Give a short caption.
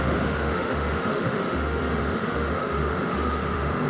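Honda Africa Twin CRF1100L's parallel-twin engine running at low road speed, with road and wind noise. A steady whine drifts slightly lower in pitch as the bike eases off, over an uneven low rumble.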